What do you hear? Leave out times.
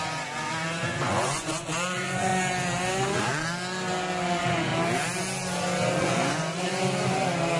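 Two-stroke 116 cc road-race motorcycles passing one after another at high revs, their engine pitch climbing through the gears and dropping away as each goes by, often several at once.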